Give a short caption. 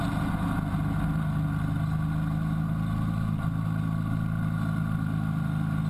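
Motorcycle engine running steadily under way, heard from the bike itself.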